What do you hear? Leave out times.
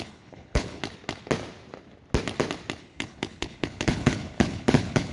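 The Batman 110-shot firework cake firing in rapid succession.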